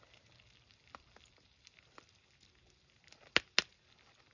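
Wood campfire crackling, with a few sharp pops; the two loudest come close together about three and a half seconds in, and another follows near the end.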